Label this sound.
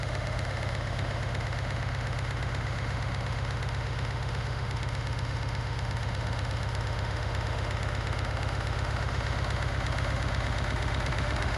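tractor engine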